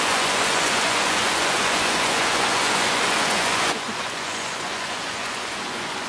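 Steady rushing hiss like rain or running water, which drops abruptly to a lower level about three and a half seconds in.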